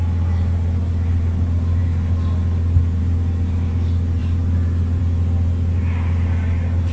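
Steady low hum, with a single short click about three seconds in.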